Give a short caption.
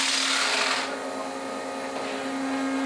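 Underground rock bolter running with a steady droning hum.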